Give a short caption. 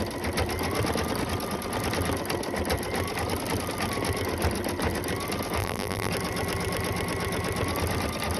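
Computerized embroidery machine stitching a design at speed.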